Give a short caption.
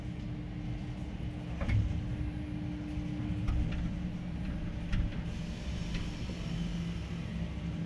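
Cable car running: a steady low rumble and hum.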